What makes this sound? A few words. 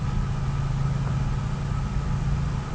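room tone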